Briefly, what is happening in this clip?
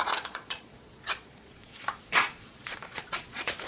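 Irregular metallic clinks, clatters and knocks of hand tools and metal parts being handled and set down, with several clusters of ringing metal.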